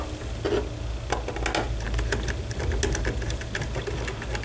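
Small screwdriver clicking and scraping in a screw terminal as a wire is fastened into the communicator board's terminal strip: a few faint, irregular clicks, the sharpest about one and a half seconds in.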